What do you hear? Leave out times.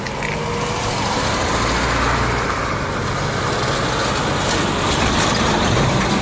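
A motor vehicle going past.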